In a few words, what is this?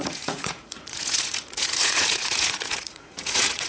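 plastic wrap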